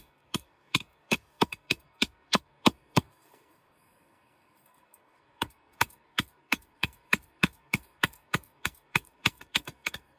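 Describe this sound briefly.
Hatchet chopping a dried pear branch against a log chopping block.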